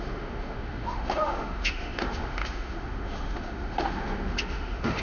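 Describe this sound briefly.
Tennis balls being struck by rackets and bouncing on a hard court during serve practice.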